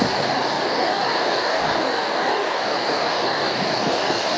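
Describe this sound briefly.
Steady rushing of ocean surf and wind, with a couple of faint thuds.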